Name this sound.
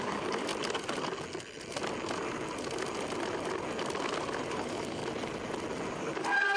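wind noise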